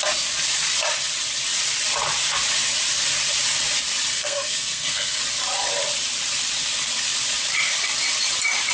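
Butterbur stems sizzling in oil in a frying pan while a metal slotted spoon stirs them, scraping and tapping against the pan several times. A few light metallic clinks near the end.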